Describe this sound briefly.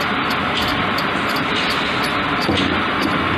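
Micrometer's ratchet stop and thimble being turned to screw the spindle down.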